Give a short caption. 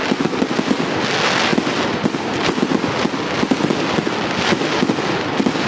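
Fireworks display going off: a dense, continuous crackle of pops and bangs from bursting shells and rising comets.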